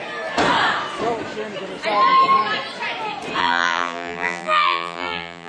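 Spectators shouting and calling out at a live wrestling match, several voices overlapping, with a single thud about half a second in.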